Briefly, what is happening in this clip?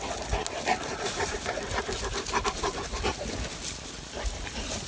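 Greater Swiss Mountain Dog panting faintly close by, with a few light crackles of dry stubble.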